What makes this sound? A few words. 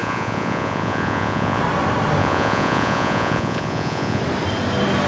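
traffic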